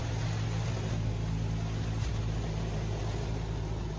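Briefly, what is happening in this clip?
Gas snowblower's small engine running steadily while clearing snow.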